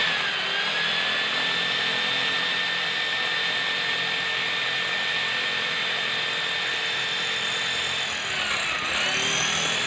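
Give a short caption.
Electric hand drill running under load as its bit bores into steel angle bar, a steady high motor whine.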